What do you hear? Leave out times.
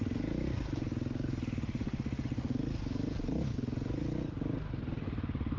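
Off-road vehicle's engine running on a rocky trail.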